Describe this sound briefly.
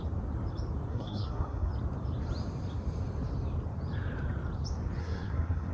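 Wild birds chirping in the trees: many short, scattered calls over a faint, steady low background noise.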